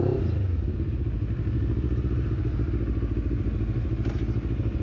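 Motorcycle engine idling, a steady low rumble with a fast even pulse, with one short click about four seconds in.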